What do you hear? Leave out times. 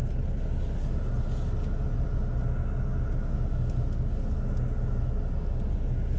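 Bus engine and road noise heard from inside the passenger cabin as the coach moves off.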